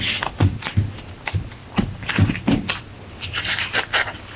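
Paper kitchen towel rustling and crinkling under the hands as washed sage leaves are patted dry, with scattered soft clicks and taps.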